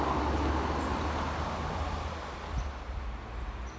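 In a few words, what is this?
vehicle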